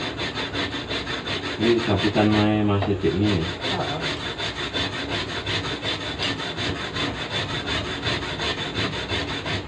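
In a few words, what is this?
scraping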